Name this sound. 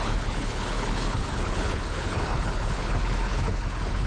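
tow truck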